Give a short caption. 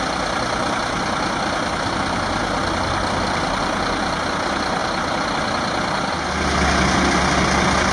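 An engine running steadily under a hiss, in several spliced stretches that change in level.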